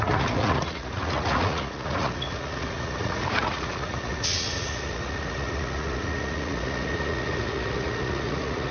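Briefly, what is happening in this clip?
Diesel engines of a Takeuchi excavator and a dump truck running, with a steady high whine, as the excavator loads riprap and mud into the truck's steel bed.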